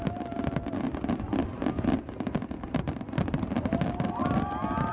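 Fireworks display going off: a dense, continuous run of bangs and crackling from many shells bursting at once. A rising tone comes in about four seconds in and holds.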